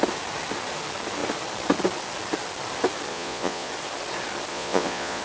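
Thick 75W-90 gear oil being poured slowly from a plastic jug into a small funnel: a faint hiss with soft, irregular glugs and plops, about eight of them.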